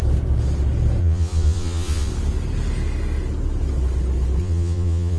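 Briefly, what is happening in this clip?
Volkswagen van's diesel engine and road noise heard from inside the cab.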